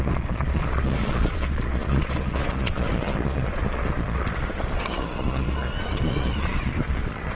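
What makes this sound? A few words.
wind noise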